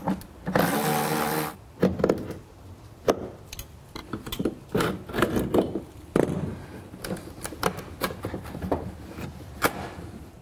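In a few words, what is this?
ratchet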